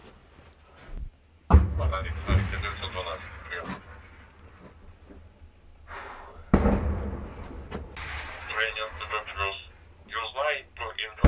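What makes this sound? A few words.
explosion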